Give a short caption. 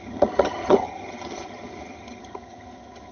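Hard plastic model-kit sprue being handled.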